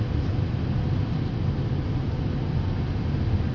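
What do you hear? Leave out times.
Steady, low jet airliner cabin noise from a seat over the wing, engines and airflow during the descent to land.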